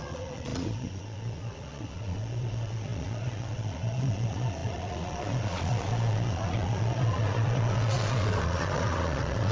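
Dark-ride caterpillar car rolling along its track, a steady low hum with rumbling wheel noise, growing a little louder toward the end.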